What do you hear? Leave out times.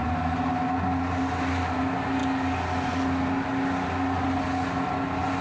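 Motorboat engine running steadily with a constant hum and low rumble.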